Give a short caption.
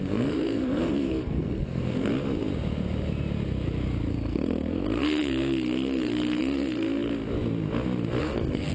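Honda CRF450R's single-cylinder four-stroke engine revving hard and backing off over and over, heard on board from a helmet camera, as the bike rides through corners and straights.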